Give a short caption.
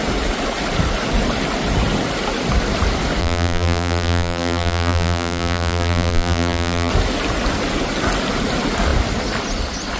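Water rushing in a stream, a loud steady rush.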